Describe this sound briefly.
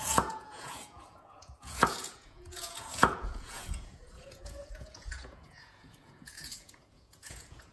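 Chef's knife chopping a white radish on a bamboo cutting board.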